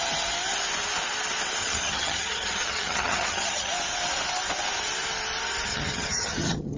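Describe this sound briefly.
VIOLEWORKS 88VF cordless 4-inch one-hand mini chainsaw running loud and steady while cutting through a small tree trunk, its pitch dipping and rising as the chain bites.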